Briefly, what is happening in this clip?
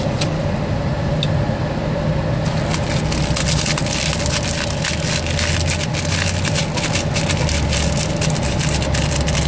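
Saltine cracker packets being crushed and torn open by hand.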